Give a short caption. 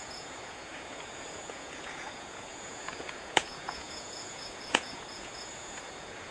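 Crickets and other night insects chirping in short, rapid pulse trains over a steady high buzz. A few sharp snaps stand out.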